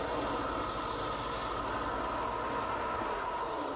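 Bench belt sander running with a steady whir. About a second in, a small gold-coloured hard-drive part is pressed to the belt for about a second, adding a higher grinding hiss as the surface is ground through to see what metal lies under the colour.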